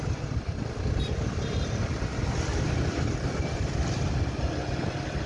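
Yamaha sport motorcycle riding through town traffic and picking up speed, its engine running under a heavy low wind rumble on the microphone.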